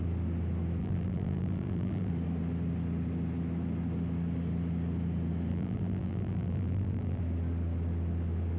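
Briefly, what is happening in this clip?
Propeller airplane's engines and propellers heard from inside the cabin in cruise: a loud, steady drone with a deep hum and several steady tones above it that slowly swell and fade.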